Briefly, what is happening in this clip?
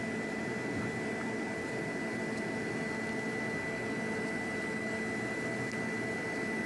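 A steady mechanical whir and hiss from equipment running close by.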